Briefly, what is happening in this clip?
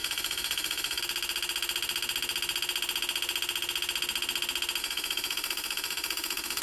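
Enset pneumatic engraving handpiece hammering a graver through metal in a fast, even rattle of taps while cutting a flare cut.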